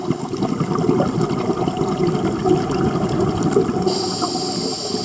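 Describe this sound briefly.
Scuba diver breathing through a regulator underwater.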